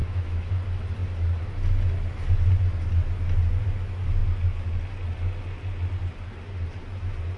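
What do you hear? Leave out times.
Steady low rumble of city ambience in a back street, with a faint hiss of street noise above it.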